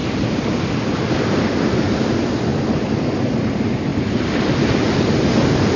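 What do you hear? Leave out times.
Heavy surf breaking and washing up a pebble beach: a steady rush of water that swells louder now and then as waves break.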